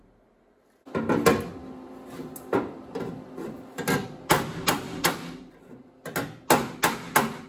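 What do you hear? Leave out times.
Body hammer striking steel sheet metal against a hand-held dolly, with a metallic ring after each blow.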